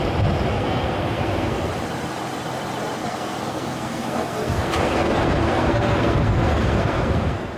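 Outdoor car ambience: a steady low rumble of cars with indistinct voices, a sharp click about five seconds in, then the rumble grows louder before fading out at the end.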